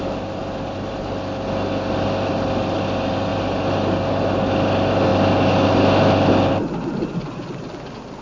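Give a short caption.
Unimog engine running steadily, slowly getting louder as the vehicle approaches.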